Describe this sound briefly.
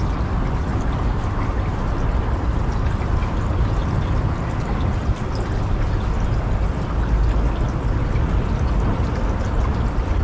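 Water rushing steadily.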